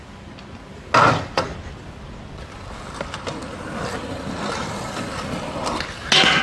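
Kick scooter wheels rolling on asphalt, building up as the rider approaches, then a loud clack near the end as the scooter lands on a grind rail, followed by a short metallic ring. A sharp clatter of the scooter hitting the ground about a second in.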